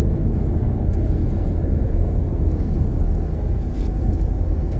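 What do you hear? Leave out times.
A car driving along a road: a steady low rumble of engine and tyre noise.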